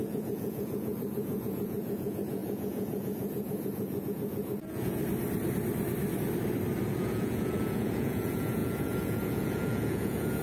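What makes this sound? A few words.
diesel locomotive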